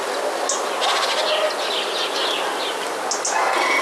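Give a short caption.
Small songbirds chirping, with many short high calls.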